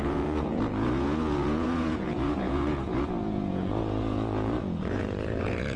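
Yamaha YFZ450R quad's single-cylinder four-stroke engine, through an aftermarket full exhaust, revving up and down again and again as the throttle is worked on and off.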